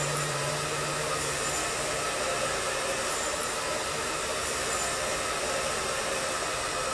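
A steady, even rushing noise with no break, over a low hum that fades out in the first two seconds.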